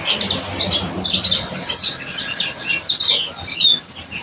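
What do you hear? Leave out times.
Caged yellow-fronted canary (Mozambique serin) singing in full voice: a rapid, continuous run of high chirps and quick down-slurred whistled notes.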